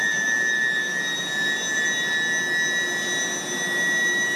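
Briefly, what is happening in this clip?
Induction billet heater running, its coils giving a loud, steady high-pitched whine made of two close pitches that slowly drift apart and back together, with fainter higher whines above, over a constant hiss of plant noise.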